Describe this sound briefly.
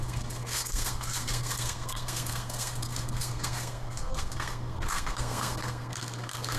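Off-camera handling noises: irregular crinkling and rustling with quick clicks, like plastic being handled or keys being tapped, over a steady low hum.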